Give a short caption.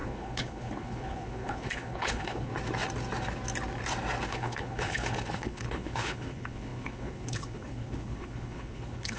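Close-up chewing of crispy fried fish, with scattered small crunches and crackles as the fried coating is bitten and chewed, and a few louder bites.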